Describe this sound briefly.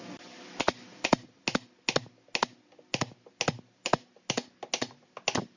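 F30 pneumatic brad nailer firing brads into pine strips.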